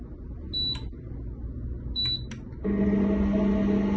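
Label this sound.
blender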